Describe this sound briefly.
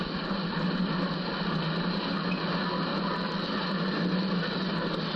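Model steam locomotive and its train running along the layout's track: a steady, loud whirring and rumbling of motor and wheels on rail.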